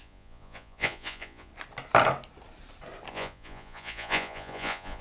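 Scissors cutting through a plastic snack pouch: a few sharp snips about one and two seconds in, the second the loudest. Then the plastic crinkles as the pouch is pulled open by hand.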